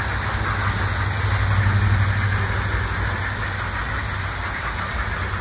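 Blue tit singing, repeating a short phrase three times about every three seconds: a couple of very high thin notes followed by three quick falling notes. A low steady hum runs underneath.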